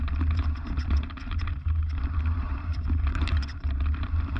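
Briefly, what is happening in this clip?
Mountain bike riding down a rough dirt singletrack, picked up close on the bike: a steady heavy rumble of wind and ground noise, broken by frequent knocks and rattles as the bike hits bumps and stones.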